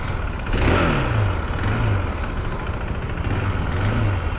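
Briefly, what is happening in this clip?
2023 KTM RC 390's single-cylinder engine pulling the bike along at low speed.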